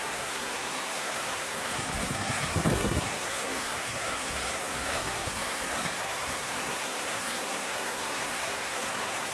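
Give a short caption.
Icy river water running fast over rocks, a steady rush of splashing and gurgling.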